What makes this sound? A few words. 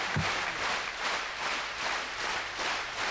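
audience applause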